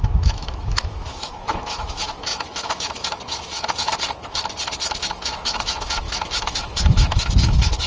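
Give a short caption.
A hand tool working T30 Torx bolts loose on an auxiliary pump bracket: a run of quick metallic clicks and scrapes.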